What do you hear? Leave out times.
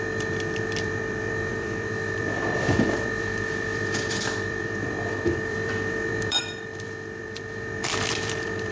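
Hands tearing open and squeezing instant-noodle seasoning and oil sachets over a plate: small rustles and clicks.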